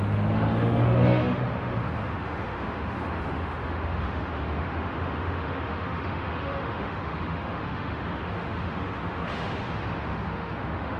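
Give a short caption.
A steady hum of city traffic on the roads below.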